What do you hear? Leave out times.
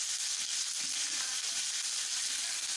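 Chopped onions and ginger-garlic paste sizzling steadily in hot oil in a kadai, stirred with a slotted metal spatula that scrapes against the pan a few times.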